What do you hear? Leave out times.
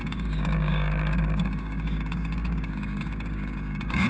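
Two-stroke petrol engine of an HPI Baja 5SC 1/5-scale RC truck, heard close from a camera mounted on the truck, idling steadily.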